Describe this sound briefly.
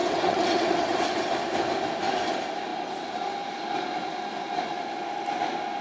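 Madrid Metro train running through a tunnel: a steady whine from the traction motors over wheel-on-rail noise.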